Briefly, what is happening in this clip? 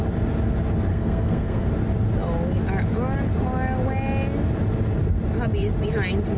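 Steady low road and engine rumble inside a moving car's cabin.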